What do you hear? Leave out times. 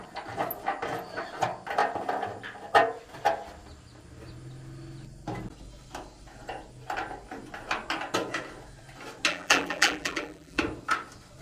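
Hand scrubbing and scraping inside the sheet-metal hopper of a rice grain separator.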